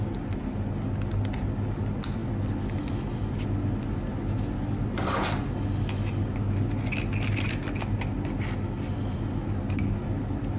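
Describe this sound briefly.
Steel parts handled on a steel workbench.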